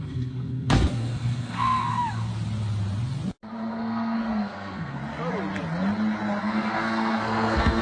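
Boat engine running with rushing water, a sudden loud noise about half a second in. After a cut partway through, an aluminium jet boat's engine runs through shallow river water, its pitch dipping and then rising again.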